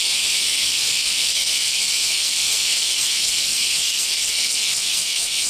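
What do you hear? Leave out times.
A chorus of Japanese cicadas (semi) singing loudly in the trees: a dense, high-pitched, hissing buzz.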